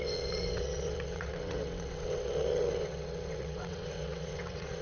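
Steady low mechanical hum, with a few short high chirps about half a second in.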